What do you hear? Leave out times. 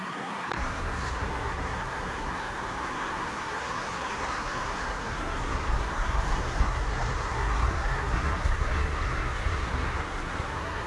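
Steady noise of distant vehicles.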